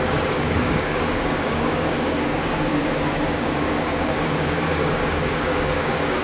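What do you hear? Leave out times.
A steady mechanical whir with a low hum underneath, like a running fan, holding even throughout.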